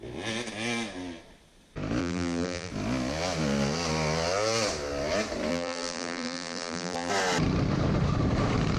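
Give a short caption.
Dirt bike engine revving up and down repeatedly.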